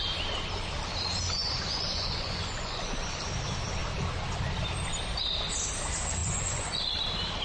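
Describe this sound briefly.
High bird chirps and calls coming in several bursts, about four clusters, over a steady low outdoor background noise.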